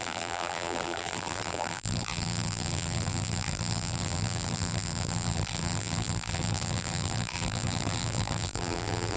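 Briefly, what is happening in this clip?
Water splashing and swishing as a person wades through a shallow stream, over a steady high-pitched insect drone.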